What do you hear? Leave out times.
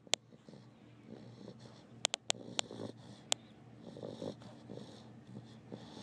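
Bulldog snoring in its sleep, a run of raspy snoring breaths one after another.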